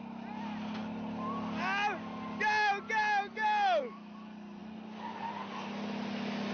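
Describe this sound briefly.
Pickup truck engine held at high revs under heavy load, its rear tyres spinning in loose sand with a steady rushing spray of dirt.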